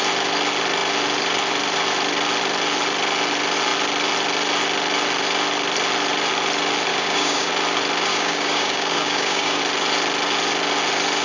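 16mm film projector running steadily: its motor and film-advance mechanism make a continuous mechanical noise with a steady hum.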